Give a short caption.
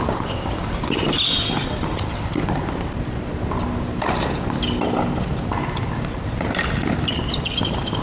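Tennis balls being struck with rackets and bouncing on a hard court during a rally: a string of sharp, irregularly spaced pops.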